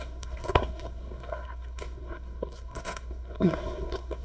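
Close-miked chewing and slurping of a mouthful of Korean noodles, with scattered wet mouth clicks and a couple of louder slurps about a second and three seconds in.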